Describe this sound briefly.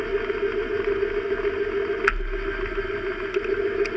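Metal lathe running steadily as its tool cuts a spinning metal bar, a constant machine hum throughout.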